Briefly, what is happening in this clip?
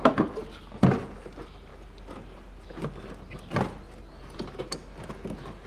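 Irregular metallic knocks, clunks and scrapes as a car's air-conditioning compressor is worked by hand down into its mounting in the engine bay.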